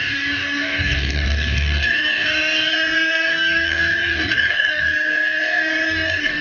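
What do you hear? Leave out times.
Radical SR3 1500's motorcycle-derived four-cylinder engine running at high revs under full throttle, heard from the cockpit, its pitch climbing and dropping sharply at each quick upshift.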